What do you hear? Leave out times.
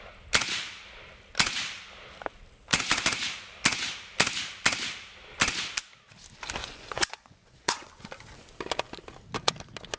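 Suppressed AK-104 rifle (7.62×39 mm) firing.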